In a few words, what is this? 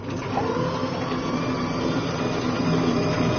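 lathe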